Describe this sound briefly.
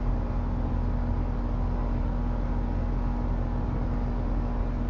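Heat pump outdoor condensing unit running steadily in cool mode, compressor and condenser fan together making a constant hum with a steady low tone.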